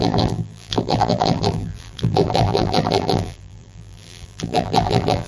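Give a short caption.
A coin scratching the coating off a scratch-off lottery ticket, in four short bouts of quick scratchy strokes with brief pauses between them.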